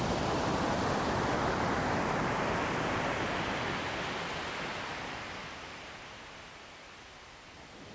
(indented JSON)
{
  "title": "泰和海岸, 太麻里鄉台東縣 - sound of the waves",
  "date": "2018-04-05 15:49:00",
  "description": "At the beach, Low tide low sea level\nZoom H2n MS+XY",
  "latitude": "22.60",
  "longitude": "121.01",
  "timezone": "Asia/Taipei"
}